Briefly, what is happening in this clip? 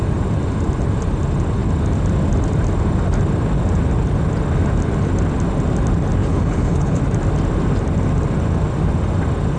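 Steady low rumble of a car's engine and tyres heard from inside the cabin while driving slowly on a town street.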